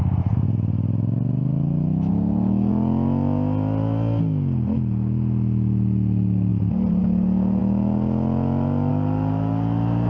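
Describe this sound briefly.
Motorcycle engine heard from the rider's seat while riding, its pitch climbing and falling as the bike accelerates and eases off.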